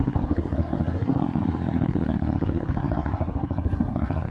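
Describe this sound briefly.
Pitster Pro 190 pit bike's single-cylinder four-stroke engine running while being ridden. Its revs rise and fall with the throttle.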